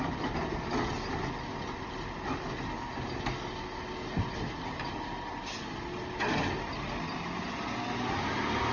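Peterbilt side-loader garbage truck's diesel engine running while its automated arm finishes dumping a cart and lowers it back to the ground, with several sharp clunks and knocks. Near the end the engine revs up with a rising tone as the truck pulls away.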